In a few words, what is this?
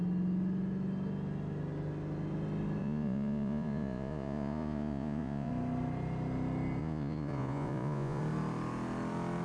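car engine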